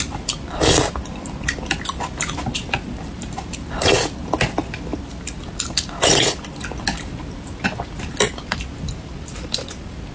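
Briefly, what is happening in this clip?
Close-miked eating of braised fish: chewing and bites, with irregular clicks of chopsticks and a metal spoon against the dish.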